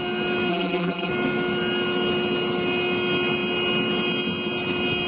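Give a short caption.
Passenger train running on the line, heard from an open coach doorway: a steady rumble of wheels on rail with a humming tone and its overtones held at one pitch.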